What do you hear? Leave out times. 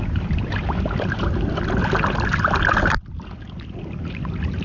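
Shallow muddy water splashing and sloshing as catfish thrash in it and hands grab at them, busiest in the first part.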